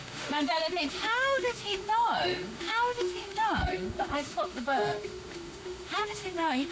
Thorncombe Woods, Dorset, UK - Woodland stories
Dorset Forest School Leader telling stories to children in the woods.
Sounds in Nature workshop run by Gabrielle Fry. Recorded using an H4N Zoom recorder and Rode NTG2 microphone.